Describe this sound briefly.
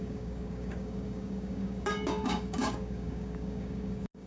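A metal turner stirring and scraping in a large aluminium cooking pot.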